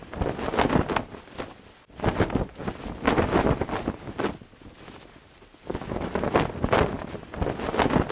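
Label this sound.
flag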